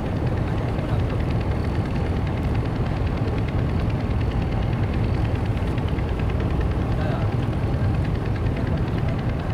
馬公港, Penghu County - In the dock
In the dock
Zoom H2n MS+XY
Magong City, Penghu County, Taiwan, 22 October 2014